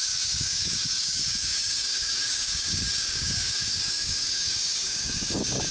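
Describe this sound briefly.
Handheld cutoff wheel cutting through the steel shell of a scroll compressor.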